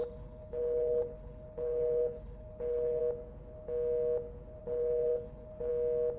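Telephone busy signal: a two-tone beep, half a second on and half a second off, repeating about once a second.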